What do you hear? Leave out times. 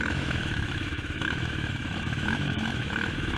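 Sport quad's single-cylinder four-stroke engine, a Honda TRX450R, running along a bumpy dirt trail, its pitch rising and falling with the throttle. Sharp knocks and clatter come through as it rides over bumps.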